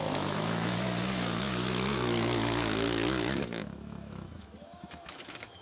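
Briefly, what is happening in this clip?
Dirt bike engine revving hard and unevenly, its pitch wavering and climbing.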